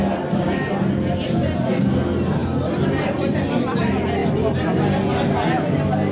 berlin - neuodessa
neuodessa, bar, talk